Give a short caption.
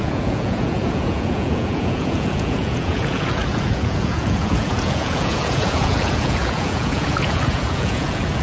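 Ocean surf and shallow incoming tide water washing across flat sand.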